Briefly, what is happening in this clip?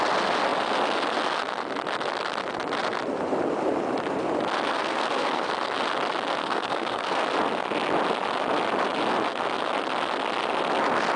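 Sled speeding downhill over packed snow at about 50 km/h: a steady rushing of runners on the snow, with wind buffeting the microphone.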